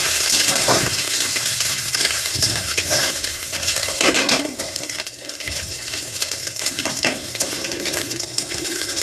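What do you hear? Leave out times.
Ginger paste and whole spices sizzling in hot oil in a metal kadai, with a flat metal spatula scraping and tapping against the pan as it is stirred.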